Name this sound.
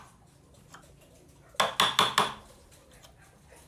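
hammer and chisel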